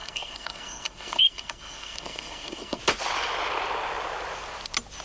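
A shotgun fires once about three seconds in, its report rolling on for over a second. A loud sharp knock comes a second and a half earlier, and lighter clicks follow near the end.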